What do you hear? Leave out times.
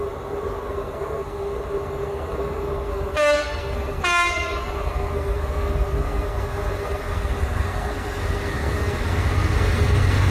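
A GB Railfreight Class 66 diesel locomotive, with its two-stroke V12 engine, sounds two short, loud blasts on its two-tone horn as it approaches.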